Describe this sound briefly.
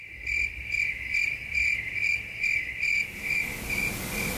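Cricket-like chirping.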